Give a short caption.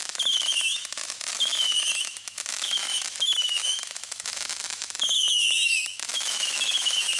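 TNT Screaming Demons 100-shot firework cake firing a long string of screaming whistle shots over a rushing hiss with crackle.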